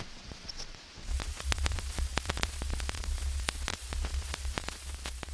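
Vinyl record crackle left after the beat has faded: scattered, irregular pops and clicks over a low rumble that comes in about a second in, the whole thing fading away near the end.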